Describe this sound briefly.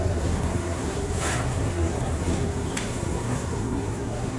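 1972 Otis traction elevator car in motion, heard from inside the cab.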